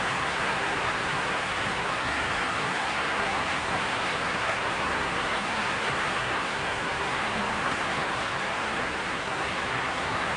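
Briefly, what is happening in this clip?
Rain falling steadily during a thunderstorm, an even hiss that holds level throughout.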